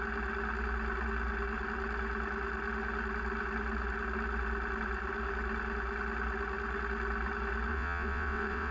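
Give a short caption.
A vehicle's engine running steadily: an unchanging hum with a deep rumble underneath, heard from on board.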